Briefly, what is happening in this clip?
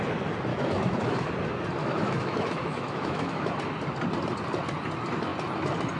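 Passing carriages of a 7¼ inch gauge miniature railway train, their wheels rumbling and clicking over the rail joints close by.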